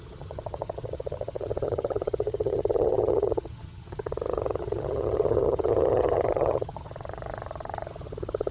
Malton, UK - frogs and toads ...
common frogs and common toads in a garden pond ... xlr sass on tripod to zoom h5 ... time edited extended unattended recording ...
21 March 2022, ~03:00